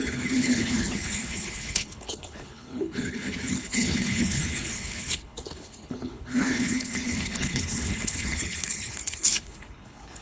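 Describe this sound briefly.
Curved drawknife shaving long curls off a wooden board.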